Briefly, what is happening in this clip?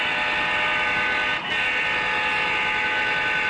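Multi-chime diesel air horn from an HO-scale locomotive's DCC sound decoder, played through its small speaker. It sounds the grade-crossing pattern: two long blasts, a short one and a final long one.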